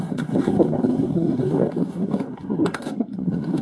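Skateboard wheels rolling over concrete with a steady rough rumble, and a few sharp clacks of the board.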